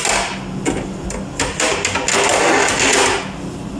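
Kitchen utensils and dishes clattering as they are handled: a run of sharp clicks and knocks, busiest about two to three seconds in.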